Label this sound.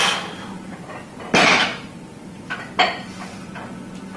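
dumbbell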